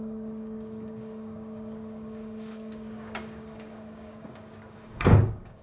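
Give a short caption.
A steady low hum slowly fades away.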